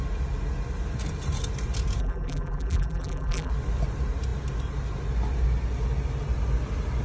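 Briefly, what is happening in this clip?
Steady low rumble of a car heard from inside its cabin as it idles and rolls slowly forward, with a few light clicks scattered through it.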